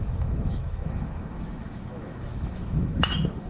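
Metal baseball bat hitting a pitched ball once, about two and a half seconds in: a sharp metallic ping with a brief ring.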